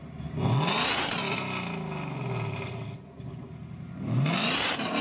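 2020 Mustang GT's 5.0 V8 blipped twice from idle through its quad exhaust tips. Each rev climbs quickly in pitch, then falls slowly back toward idle.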